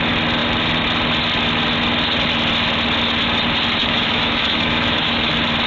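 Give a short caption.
Petrol rotary lawnmower's single-cylinder Briggs & Stratton engine running loud and steady at a constant speed, heard close up.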